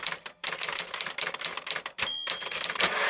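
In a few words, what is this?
typewriter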